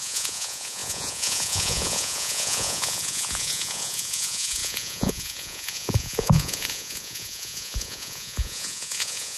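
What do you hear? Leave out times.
Small wood-burning tent stove with its door open, the fire hissing and crackling and food sizzling in a wire grill basket on top. Scattered knocks and rustling as firewood and a plastic bag are handled beside it.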